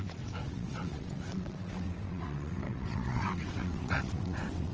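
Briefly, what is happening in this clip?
Dog panting in short, irregular puffs, over a steady low hum.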